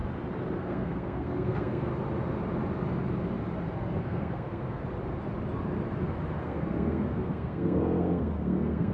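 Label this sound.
propeller airplane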